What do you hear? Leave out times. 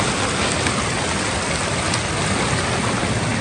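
Water flowing steadily with an even rushing noise.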